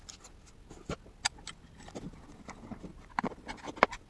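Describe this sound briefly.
Irregular clicks and knocks of a handheld cordless vacuum's plastic housing being handled and fitted back together; the motor is not running.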